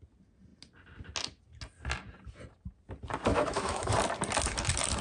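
Thin clear plastic packaging crinkling and crackling as it is handled. It starts with a few light clicks, then turns into dense crackling from about three seconds in.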